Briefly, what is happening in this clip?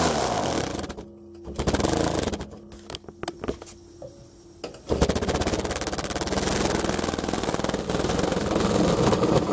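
Mini lathe's spindle motor and a carbide parting tool cutting into a hex bar.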